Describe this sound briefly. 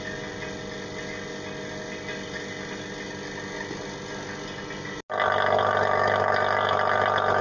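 Rotary vacuum pump running steadily as it roughs out the electron microscope's column with the diffusion pump off. It is pulling out gas, which the owner takes for moisture and dirt from the pipes.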